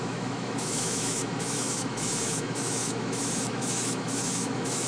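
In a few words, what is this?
airbrush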